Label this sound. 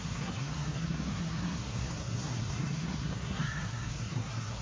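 motor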